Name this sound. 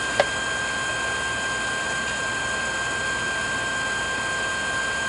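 blower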